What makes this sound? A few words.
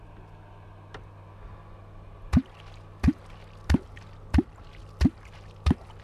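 catfish clonk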